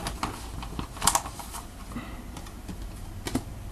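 Trading cards and plastic binder sleeve pages being handled: scattered light clicks, taps and crinkles, the sharpest about a second in, over a steady low hum.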